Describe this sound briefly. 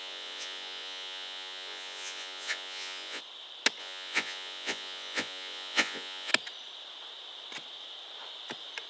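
Steady, high-pitched insect drone, like crickets or cicadas.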